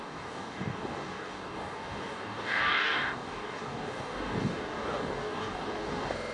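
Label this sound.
cow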